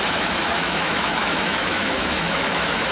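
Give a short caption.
Loud, steady noise of a heavy truck's engine running.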